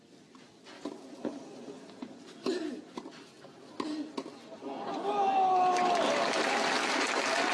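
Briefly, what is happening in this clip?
Tennis rally on a clay court.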